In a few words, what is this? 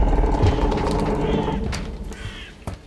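door thud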